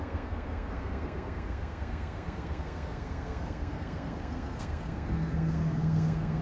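Steady low outdoor rumble, with a steady low hum like a passing motor vehicle coming in about five seconds in, and a few faint clicks.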